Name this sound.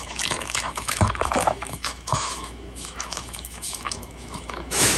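dog chewing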